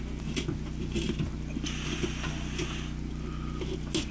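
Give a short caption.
Cables being handled and pushed through a hole in a wooden cabinet: light scraping and rustling with a couple of sharp knocks.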